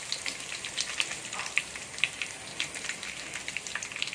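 Chicken pieces frying in butter and oil in a wok: a faint, steady sizzle with scattered crackling pops.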